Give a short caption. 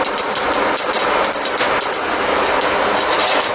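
Mustard seeds frying in hot oil in a pressure cooker: a steady sizzle with many sharp, irregular pops and crackles as the seeds begin to splutter.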